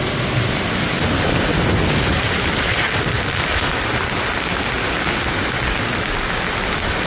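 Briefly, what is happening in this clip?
Heavy rain and car traffic heard from inside a car.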